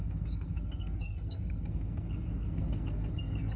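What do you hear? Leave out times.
M5 Stuart light tanks driving slowly past, their twin Cadillac V8 engines running steadily.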